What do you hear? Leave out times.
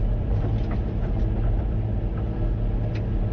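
Caterpillar motor grader's diesel engine running steadily while working, heard from inside the cab, with light ticks and rattles scattered through it.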